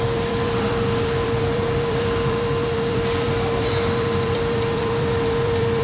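A steady hum with one clear held tone, over an even background hiss, unchanged throughout.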